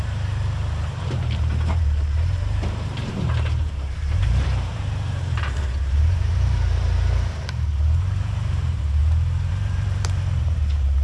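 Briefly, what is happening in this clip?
Jeep TJ engine running at low revs as it crawls over boulders.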